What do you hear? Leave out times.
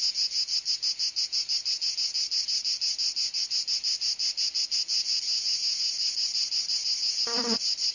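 Cicadas buzzing: a steady high, finely pulsing insect drone.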